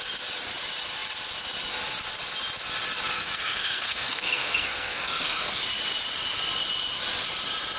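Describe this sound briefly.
A band saw runs and cuts through a curved wooden board, slicing it into thin curved strips along pencil lines.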